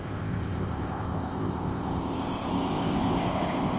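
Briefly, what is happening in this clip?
A vehicle passing by.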